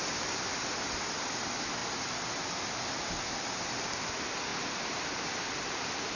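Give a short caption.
Heavy rain pouring steadily, a constant even hiss.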